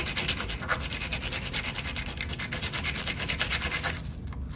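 Brass pen tube rubbed rapidly back and forth on sandpaper: a fast, scratchy rasping that roughens the smooth tube so glue will grip it. The scratching lightens about four seconds in.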